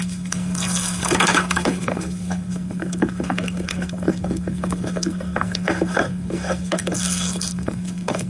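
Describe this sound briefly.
Silicone spatula stirring a sticky glue slime mixture in a plastic bowl: irregular wet clicks, squelches and scrapes, over a steady low hum.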